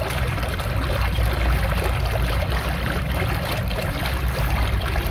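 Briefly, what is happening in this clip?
Water welling up from a pond's filtered-water outlet and running over wet stone steps, a steady splashing trickle.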